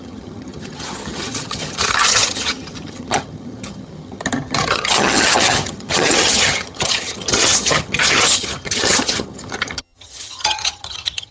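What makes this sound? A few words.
slime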